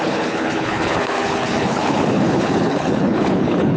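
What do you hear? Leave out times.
Twin-propeller RC model of a Canadair CL-415 flying overhead, its motors and propellers droning under heavy wind rumble on the microphone.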